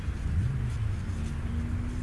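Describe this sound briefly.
Outdoor ambience: a steady low rumble with a few short, faint bird chirps scattered through it.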